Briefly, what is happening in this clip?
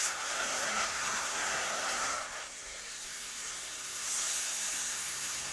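Handheld electric polisher running against a semi-trailer's aluminium panel, cutting the metal with a polishing pad; its motor pitch rises and falls as it is pressed in and eased off.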